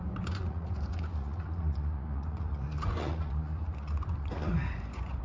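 Border collie chewing a hard biscuit dog treat, with crisp crunches each time she bites down, over a low steady hum.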